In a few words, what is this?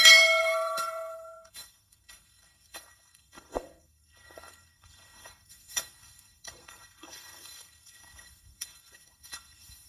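knocking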